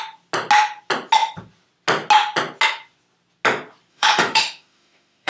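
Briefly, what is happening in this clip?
Table tennis rally: the celluloid ball clicking off rubber paddles and bouncing on the table, a quick run of sharp knocks with brief pauses between exchanges.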